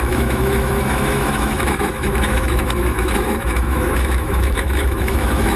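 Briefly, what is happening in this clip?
XY 1100R 4x4 buggy's engine running hard under racing load, loud and deep, its pitch wavering up and down with the throttle.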